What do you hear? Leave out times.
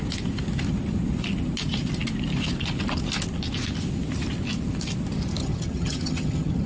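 Dry coconut palm leaflets crackling and clicking irregularly as they are woven by hand into a mat.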